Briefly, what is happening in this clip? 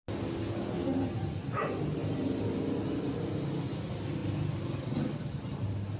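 Steady urban street noise, the low hum of passing traffic, with faint voices in the background; it starts after a brief moment of silence.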